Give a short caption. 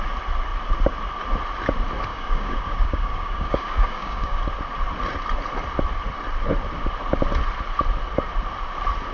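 Muddy river water rushing steadily over rocks, with irregular splashes of legs wading through it and a low rumble of wind on the microphone.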